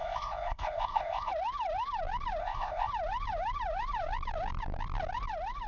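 Police siren wailing in a fast yelp, rising and falling about four times a second, over the pursuing car's engine and road noise; the siren cuts off near the end.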